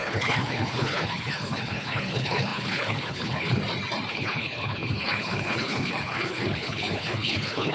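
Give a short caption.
Stone crusher running steadily: a loud, dense machine noise with irregular clatter throughout.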